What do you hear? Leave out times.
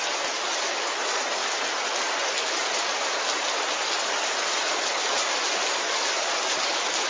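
Steady rain falling: an even, unbroken hiss of many drops, with little low rumble.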